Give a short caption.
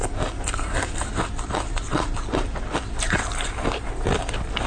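Mouthfuls of powdery matcha ice being bitten and chewed, in rapid, irregular crunches.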